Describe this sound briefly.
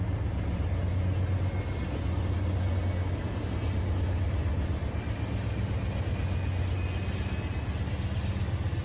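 Norfolk Southern diesel freight locomotives passing close by, their engines running with a loud, steady low drone over the rumble of the train on the rails.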